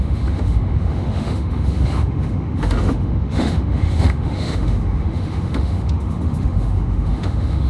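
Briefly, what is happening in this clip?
Electric radio-controlled truck's motor and gear drivetrain running steadily as it crawls over a rock pile.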